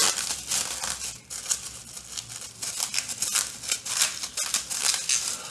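Irregular rustling and crinkling, a dense run of quick scratchy strokes.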